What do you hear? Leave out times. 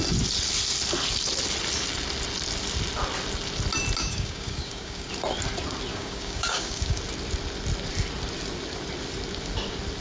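A block of belacan (shrimp paste) sizzling in hot oil in a wok.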